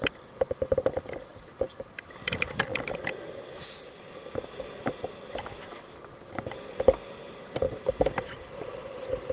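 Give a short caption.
Dolphins heard underwater: thin high whistles sweeping up and down, mixed with rapid clicks and click trains, and a few louder rushing hisses.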